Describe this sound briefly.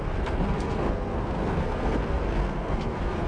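Off-road vehicle's engine running hard on a dirt trail, its pitch rising and falling with the throttle, over a steady rumble of the drive with scattered knocks and rattles, heard from on board.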